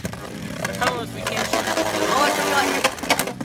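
Two Drain Fafnir Beyblade Burst tops ripped off a string launcher and a light launcher into a clear plastic stadium, a sharp clack at the launch, then spinning, scraping and clashing with a dense rattle, and another loud hit near the end.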